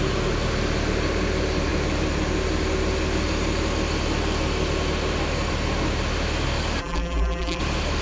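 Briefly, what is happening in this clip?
Diesel engine of a parked intercity coach idling with a steady low hum.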